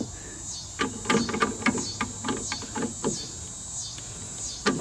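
Footsteps and hand-held camera handling noise, a series of irregular soft knocks and taps, strongest between about one and three seconds in, with a steady high-pitched buzz underneath.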